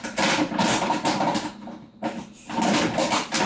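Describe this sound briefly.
A resealable plastic pouch of whey protein powder being handled and opened, crinkling and rustling in irregular bursts.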